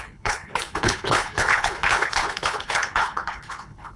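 A small audience applauding: dense hand-clapping that builds up about half a second in and thins out near the end.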